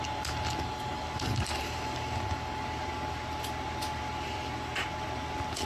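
Handling noise of a Munipals R143 toy subway car turned over in the hands: two sharp clicks, one about half a second in and one near the end, with a few lighter taps and rubs between.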